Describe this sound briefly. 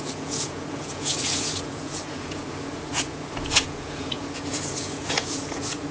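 Hands rolling and pressing soft sweet potato glutinous rice dough between the palms: soft skin-on-dough rubbing and light pats.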